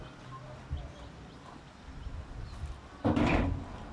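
Knocking on a metal door: a faint knock about a second in, then a loud double knock near the end with a short ring.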